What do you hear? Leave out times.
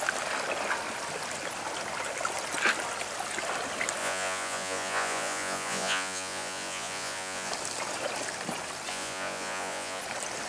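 Broken ice floes and slush shifting on the water at the shore: a steady trickling, crackling hiss scattered with many small clicks and tinkles.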